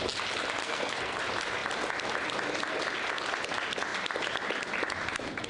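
Audience applauding, starting at once and dying away just before the end.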